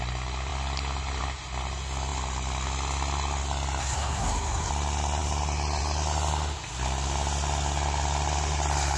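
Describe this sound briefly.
Diesel tractor engine running under load as it hauls a heavily loaded sugarcane trailer over field stubble.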